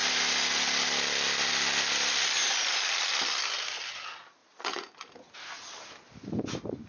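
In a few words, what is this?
reciprocating saw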